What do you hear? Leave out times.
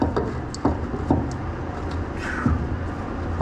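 Scattered metallic clicks, taps and knocks of hand work on a truck's power steering pump and its hose fittings as the pump is fitted into place, over a steady low background noise.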